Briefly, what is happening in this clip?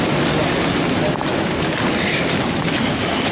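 Rain starting to fall, a steady hiss with a few sharp drop taps close by.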